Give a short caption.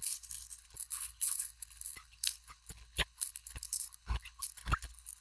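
Flock of young Red Ranger broiler chickens, about seven weeks old, peeping and chirping in many short high calls, with a few sharper clicks among them.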